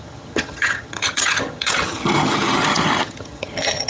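A wooden match scraped against a matchbox a couple of times, then a short hiss of about a second as it catches and flares, followed by a couple of light clicks.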